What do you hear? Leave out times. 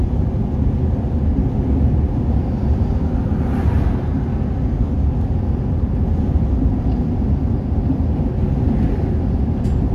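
Steady engine and tyre rumble inside a vehicle's cabin while cruising at highway speed.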